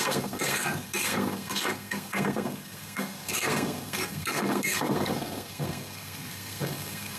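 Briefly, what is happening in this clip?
A steel spoon stirring and scraping a thick, cooked-down tomato bhaji in a black pan, the food sizzling over the heat.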